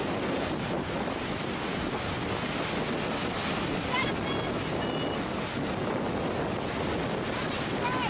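Ocean surf breaking along a beach, with wind buffeting the microphone: a steady, even rush of noise throughout.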